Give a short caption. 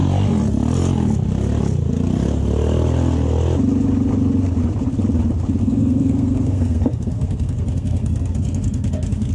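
ATV engines running and revving.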